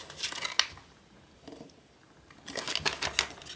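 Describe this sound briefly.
A large sheet of origami paper rustling and crackling in repeated bursts as it is lifted, folded and creased by hand.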